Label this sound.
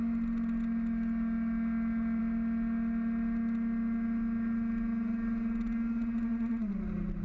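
scooter engine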